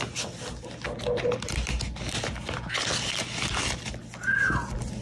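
Paper banknotes and cash envelopes being handled: rustling and crinkling with scattered small clicks, busiest about two and three seconds in.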